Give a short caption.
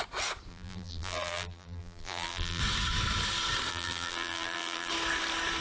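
Cordless drill running in a few short bursts.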